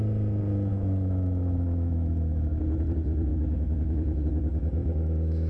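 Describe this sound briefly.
Honda CBR1000RR inline-four engine running at low revs while the bike rolls slowly.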